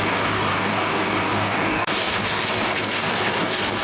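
Diesel tractor engine running steadily under load while the extended scarifier shanks of a Land Pride GS1560 grading scraper rip through a packed gravel driveway, with gravel crunching and rattling. The crunching gets louder and sharper about halfway through.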